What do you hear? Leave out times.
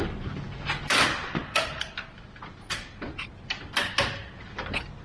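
Plastic clicks, snaps and knocks from a 2020 Ford F450's front grille as it is worked loose from its plastic retaining clips. The clicks come irregularly.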